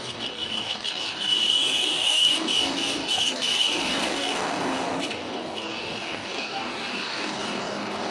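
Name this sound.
motorcycle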